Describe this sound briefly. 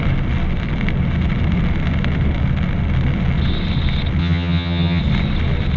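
Car driving on a wet road, heard from inside the cabin: a steady engine hum under constant road and tyre noise.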